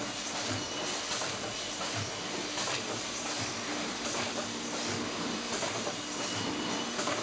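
Bubble film envelope-making line running: a steady machine hum and clatter with a low thump about every second and a half as each cycle seals and cuts envelopes.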